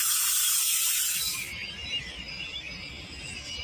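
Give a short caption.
Forest ambience.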